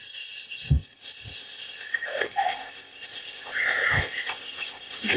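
Crickets chirping in a steady, continuous high chorus, with a couple of faint low knocks about a second in and again near four seconds.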